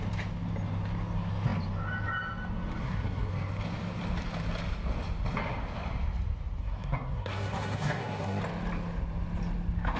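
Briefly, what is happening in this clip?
Komatsu hydraulic excavator's diesel engine running steadily while its boom tears into a building wall, with repeated irregular crashes and crunching of breaking wall, timber and falling debris.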